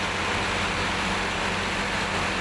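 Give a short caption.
Rear-mounted diesel engine of a coach bus idling with its engine hood open.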